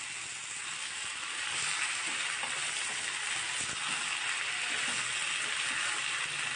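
Soya chunks, peas and onions sizzling steadily in a hot kadhai while a metal spoon stirs in tomato purée, with small scrapes and clinks of the spoon against the pan.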